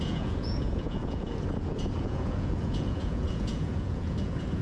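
Steady low engine and road rumble of a Hydra-Terra amphibious tour vehicle driving on a city street, heard from aboard, with a faint steady high whine above it.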